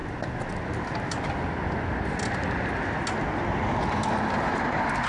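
Street traffic: a car passing, its noise swelling and fading about three and a half to four and a half seconds in. Over it come a few light clicks and one sharper knock about half a second in, from a bicycle frame being twisted against a steel U-lock.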